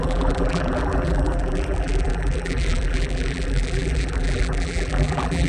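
Wind buffeting the camera's microphone: a steady, rumbling hiss that rises and falls slightly, heaviest in the low end.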